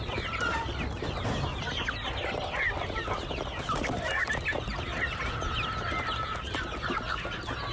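A large flock of Fayoumi chickens clucking and calling over one another while feeding, a dense chorus of short overlapping calls with a couple of louder calls near the middle.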